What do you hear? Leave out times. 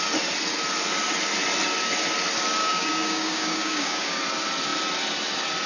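iRobot Roomba robot vacuum running on a hardwood floor.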